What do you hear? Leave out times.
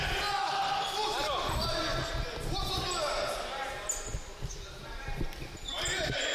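Futsal ball being kicked and bouncing on the wooden floor of a large, echoing sports hall, as repeated sharp knocks, with voices calling around the court.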